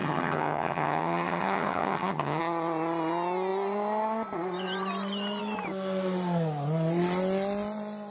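Rally car engine at high revs coming through a tarmac bend, its pitch dipping and climbing again about four times as the driver works the throttle and gears. Tyres squeal briefly in the middle, a rushing hiss joins about five and a half seconds in, and the car fades away near the end.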